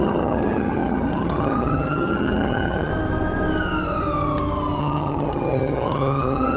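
A wailing siren, its pitch sliding slowly down, up, down and up again in sweeps of two to three seconds each, over a steady drone of held tones.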